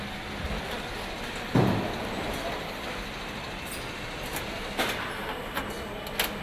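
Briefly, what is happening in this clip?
Car assembly plant noise.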